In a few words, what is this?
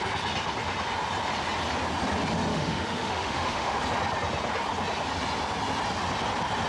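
train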